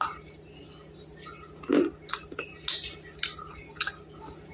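Teeth biting and chewing a hard, oven-dried clay bar: a small crack at the start, a louder snap about two seconds in, then four crisp crunches about half a second apart.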